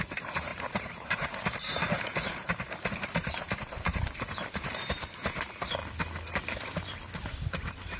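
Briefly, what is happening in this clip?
Hoofbeats of a Rocky Mountain Horse mare under saddle, moving at a steady gait over a dirt track.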